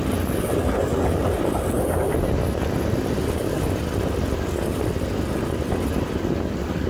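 Motorcycle being ridden at a steady speed: a steady engine drone mixed with wind rushing over the microphone.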